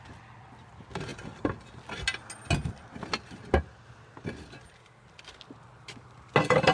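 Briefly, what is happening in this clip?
Flat roof tiles clacking and knocking against each other as they are lifted and stacked by hand. The knocks come at irregular intervals, singly and in quick clusters, over a low steady hum.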